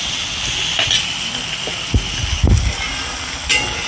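Chopped onion, capsicum and garlic sizzling steadily in oil in a kadai, with soy sauce just added, as a steel ladle stirs them; the ladle knocks and scrapes against the pan about four times, loudest near the end.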